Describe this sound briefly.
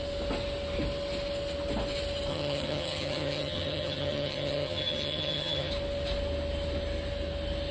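Indian Railways passenger train running slowly on the approach to a station, heard from an open coach door: a steady rumble of wheels on track with a constant humming tone underneath.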